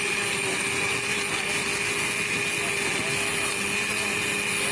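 Countertop electric blender running at a steady speed, its motor whirring as it blends a full jar of wood apple (bel) juice.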